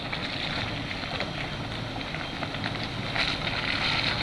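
Pickup truck driving slowly through a shallow stream crossing, its engine running low under the wash of water around the tyres. The splashing grows louder about three seconds in.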